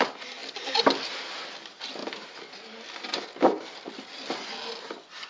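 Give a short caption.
Cardboard boxes being handled: the printed toy box is scraped and shifted against a cardboard shipping box, with rustling and irregular knocks.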